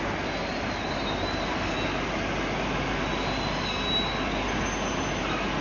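Kitchen-cloth (lazy rag) making machine running: a steady mechanical noise, with faint high squeaks twice.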